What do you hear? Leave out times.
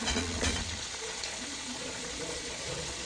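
Karchikai pastries deep-frying in oil in a cast-iron kadai: a steady sizzle.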